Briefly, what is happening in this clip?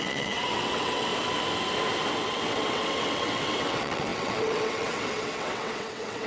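Keikyu N1000 series train pulling away, its Siemens IGBT inverter and traction motors whining.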